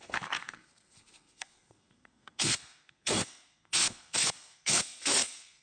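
Compressed-air blow gun (airline) fired in short blasts into the jets and small passages of a stripped Stihl TS350/TS360 carburetor to clear out dirt: about six sharp hissing puffs, roughly two a second, starting halfway through.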